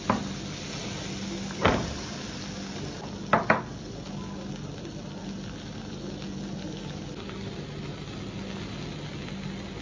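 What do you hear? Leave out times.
Hot food sizzling steadily, with sharp clinks and knocks of a knife and fork against a cast-iron grill pan.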